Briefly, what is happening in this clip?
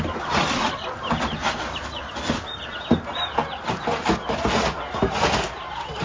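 Young chicks peeping in quick, short, high chirps inside a wire-mesh brooder cage, over a few scattered knocks and rattles of the mesh door as a cat paws at it.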